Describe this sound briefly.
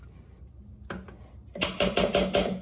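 Silicone spatula handling yogurt at a plastic mixing bowl.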